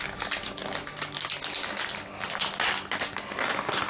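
Irregular crinkling and crackling of something being handled by hand close by, with one louder sharp crackle a little before three seconds in.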